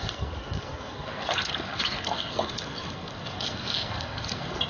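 Water splashing and dripping in a steel bowl as live catfish move in it: scattered small splashes and drips, with sharp slaps about two seconds in and again near the end.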